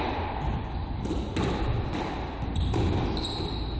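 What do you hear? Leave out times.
Squash rally: the ball is struck by racquets and smacks off the court walls in a quick, irregular series of sharp hits, each echoing in the enclosed court.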